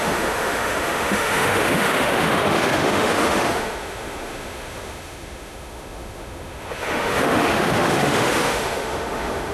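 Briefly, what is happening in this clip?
Surf.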